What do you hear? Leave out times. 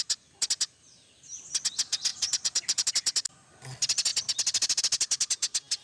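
Small songbird giving rapid-fire 'tembakan' calls.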